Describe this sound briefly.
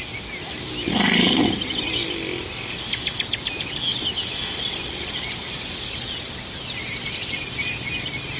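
A steady, high-pitched chorus of insects.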